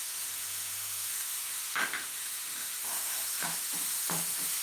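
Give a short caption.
Tomato-and-spice masala with freshly added sour yogurt sizzling in oil in a non-stick kadai, stirred with a spatula that knocks and scrapes against the pan irregularly.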